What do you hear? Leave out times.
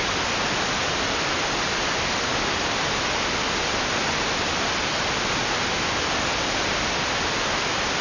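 Television static.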